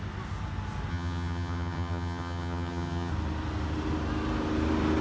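Porsche sports car engine and exhaust rumbling at low revs, growing louder near the end as an engine note builds in.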